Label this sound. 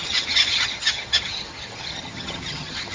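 birds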